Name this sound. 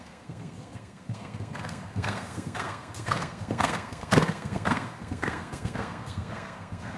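horse hooves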